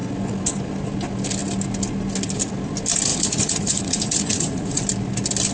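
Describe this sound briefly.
Close-up eating by hand.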